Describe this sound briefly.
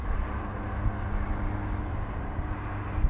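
Steady hum of highway traffic.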